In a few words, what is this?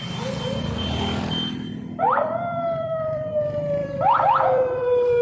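siren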